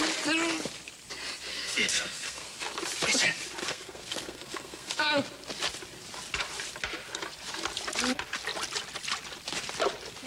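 A man's wordless cries and groans of pain after grabbing at his burning belongings with his hands, with a quavering wail about four and a half seconds in. Scattered sharp crackles and knocks run between the cries.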